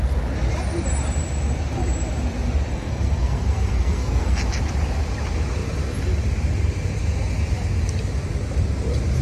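Road traffic on a rain-wet street: passing cars and a van with tyre hiss over a steady low rumble.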